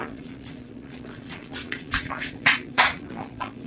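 Light clicks and taps of a vintage bicycle's tank being handled and fitted onto the frame on a repair stand, the two loudest taps about three seconds in, over a steady low hum.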